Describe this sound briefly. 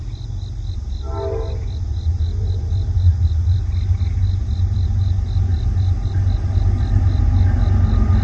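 Insects chirping in an even, rapidly pulsing chorus.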